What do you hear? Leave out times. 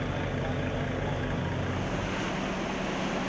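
Rushing floodwater from a swollen stream, with the steady drone of an engine running underneath that shifts in pitch a few times.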